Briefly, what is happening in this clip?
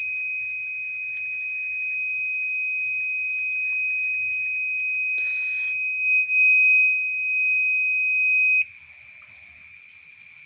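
Panasonic top-loading washing machine's control panel beeping: a few short key-press beeps.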